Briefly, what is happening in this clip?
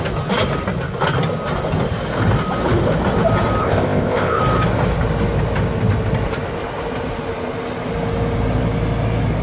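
2018 JCB JS131LC tracked excavator's diesel engine running under load as its hydraulics work the boom, arm and bucket, with a steady whine.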